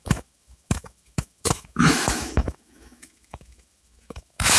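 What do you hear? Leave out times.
Scattered clicks and short scuffing, rustling noises of a person moving about in a cramped space.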